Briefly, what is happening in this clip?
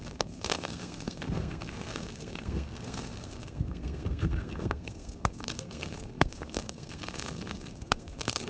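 Hands crushing and crumbling soft blocks of gym chalk packed in cornstarch and baby powder.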